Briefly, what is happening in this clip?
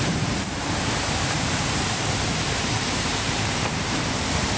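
Wind buffeting the microphone over choppy sea washing against a quay wall: a steady, loud noise.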